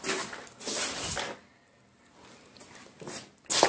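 Three short bursts of rustling and scuffing, the loudest near the end.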